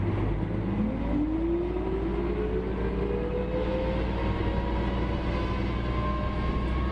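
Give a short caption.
Volvo B58 bus driving off, heard from inside the passenger cabin.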